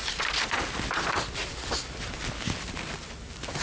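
Footsteps of a person walking, a run of short steps in the first second and a half, then fewer and quieter.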